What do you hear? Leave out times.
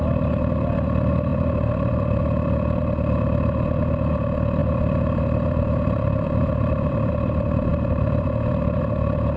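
Steady drone inside a car creeping along in stop-and-go traffic: engine and road rumble with a constant hum over it.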